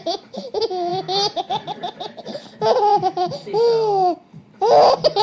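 A baby laughing hard: quick runs of high-pitched giggles, then a few longer drawn-out laughs, with a short break about four seconds in.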